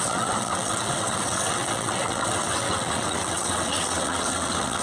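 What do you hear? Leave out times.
Small wooden passenger riverboat's engine running steadily as the boat pulls away from its mooring.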